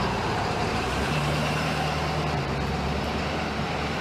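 Ambulance engine running with a steady low hum as the vehicle moves slowly past and away.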